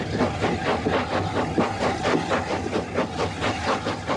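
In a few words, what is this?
steam locomotive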